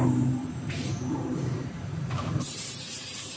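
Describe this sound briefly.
CNC lathe.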